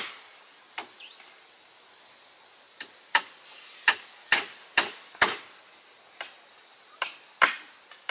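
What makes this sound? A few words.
tool blows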